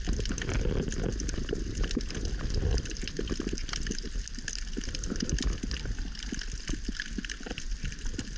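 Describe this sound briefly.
Underwater ambience picked up by a camera below the surface on a coral reef: a low rushing and sloshing of water with a dense, constant crackle of short clicks.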